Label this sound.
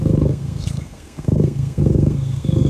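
cat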